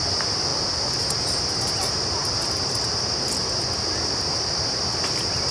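Steady chorus of insects chirring, a constant high-pitched drone over a background hiss.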